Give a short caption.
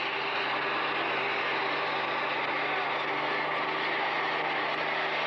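Super stock pulling tractor's diesel engine running hard under load as it pulls a sled.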